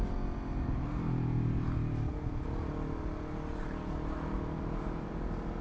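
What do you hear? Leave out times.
Honda CBR250RR parallel-twin engine through a Villan MV2 aftermarket exhaust, pulling away from a stop.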